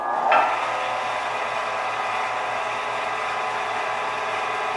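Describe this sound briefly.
A power tool's motor starts abruptly and runs steadily.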